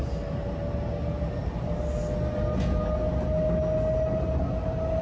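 Tokyo Metro Hanzomon Line electric train heard from inside the car while running: low rumble of the wheels on the rails under a steady motor whine that slowly rises in pitch as the train gathers speed. A single brief click comes about three seconds in.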